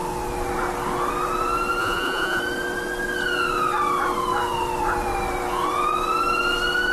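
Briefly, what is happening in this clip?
Police siren wailing faintly.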